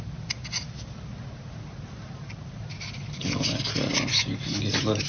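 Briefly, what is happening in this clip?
Hands handling and turning a polymer pistol frame close to the microphone.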